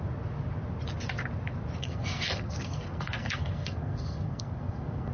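Pen scratching on paper on a clipboard in a series of short, quick strokes as boxes on a form are ticked, the loudest stroke about two and a half seconds in.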